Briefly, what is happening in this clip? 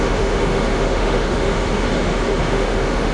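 Steady machinery rumble and hiss of a coastal passenger ship, heard on its open deck, with a low hum and a faint steady tone running through it.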